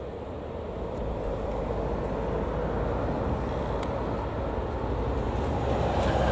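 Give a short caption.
Embraer E190's two GE CF34-10E turbofan engines running at taxi power, a steady jet whine over a low rumble.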